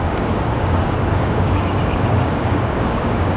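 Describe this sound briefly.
Steady outdoor background noise, a low rumble with hiss, holding at an even level throughout.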